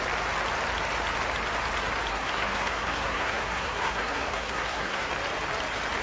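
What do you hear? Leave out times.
Audience applause: a dense, steady clapping that holds at an even level throughout.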